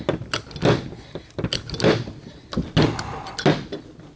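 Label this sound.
hose crimper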